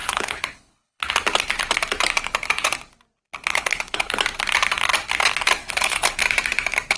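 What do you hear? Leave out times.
Typing on a stock Wooting 60HE keyboard with Lekker Hall-effect linear switches in a plastic case, on a deskmat: fast, steady keystroke clatter, smooth with no rattle.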